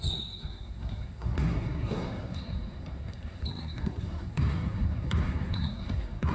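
Basketball bouncing on a hardwood gym floor in irregular thuds as players dribble and run, with short high sneaker squeaks on the floor between them.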